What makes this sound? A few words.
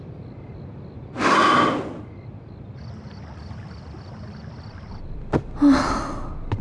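sigh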